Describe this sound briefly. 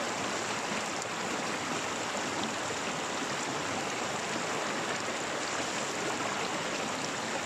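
Stream water flowing steadily, an even rushing with no breaks or changes.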